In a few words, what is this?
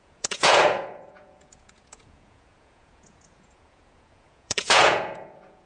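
air rifle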